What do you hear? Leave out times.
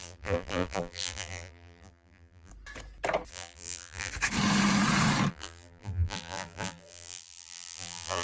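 A string of kitchen sounds.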